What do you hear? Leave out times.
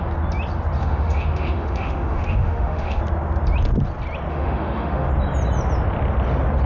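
Wild birds calling.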